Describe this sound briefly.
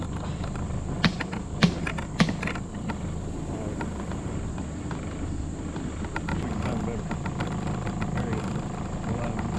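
Mallet with a yellow plastic-and-rubber head driving a pipe bank pole into the mud.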